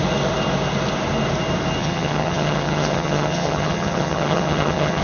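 Wet-street traffic: a New Routemaster double-decker bus running steadily as it moves along, with tyres hissing on the rain-soaked road. A faint, repeated high beeping sounds through the first half.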